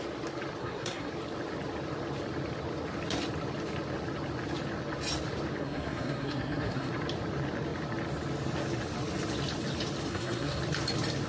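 Creamy macaroni soup simmering in an uncovered pan on the stove: a steady bubbling hiss, with a few light clicks, the sharpest about two and a half seconds in.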